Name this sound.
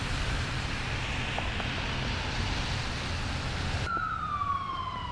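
siren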